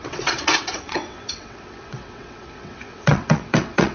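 A utensil being jabbed hard against the lid of a metal can to force it open: a few scattered clicks, then about six sharp metallic taps in quick succession near the end.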